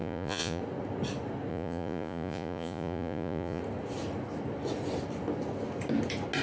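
Eating at the table: faint clicks of spoons and forks and soft chewing over a steady low room hum, then three sharper knocks of utensils against dishes near the end.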